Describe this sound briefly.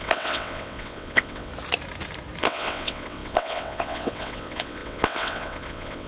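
Meat cleaver chopping a small crocodile into pieces on a wooden chopping board.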